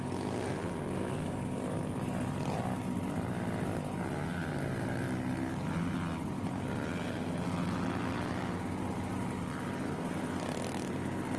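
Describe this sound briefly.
Several 140cc pit bikes racing, their small single-cylinder engines revving up and down with the throttle as they ride the track.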